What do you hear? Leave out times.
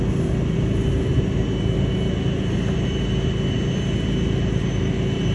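Flatbed tow truck's engine running steadily while its tilting bed is set down for loading.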